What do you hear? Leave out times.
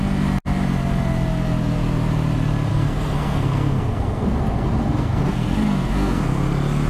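Yamaha R3 sport bike's 321 cc parallel-twin engine running while riding, its note rising and falling repeatedly with throttle and gear changes.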